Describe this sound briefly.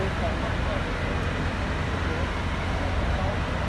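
Fire engines standing with their engines running, a steady low rumble, with people talking in the background.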